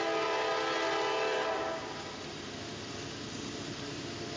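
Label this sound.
train horn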